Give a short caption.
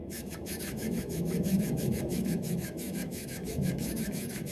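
A wire galley brush on a long rod, worked back and forth inside the oil passages of a Willys L134 engine block: a steady scraping rub.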